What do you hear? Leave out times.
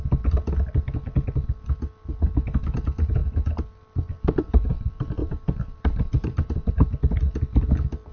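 Fast typing on a computer keyboard: runs of rapid key clicks broken by a few short pauses, over a steady electrical hum.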